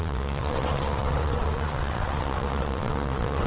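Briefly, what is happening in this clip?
Steady wind rumble and rushing water on the microphone of a small boat.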